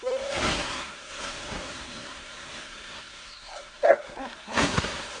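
German shepherd whining in short rising-and-falling whimpers: one near the start, a quick run of several about three and a half seconds in, and another near the end. Two brief rushes of noise come between them.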